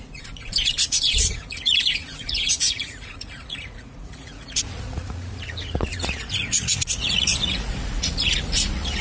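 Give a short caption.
Budgerigars chirping and chattering in fast, high, scratchy spells broken by short pauses.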